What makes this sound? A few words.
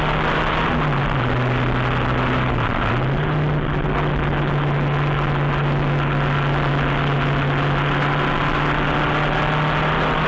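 engine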